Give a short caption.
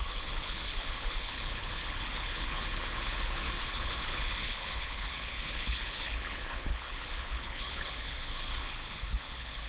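Racing kart engine running at speed, heard from onboard with heavy wind buffeting on the microphone.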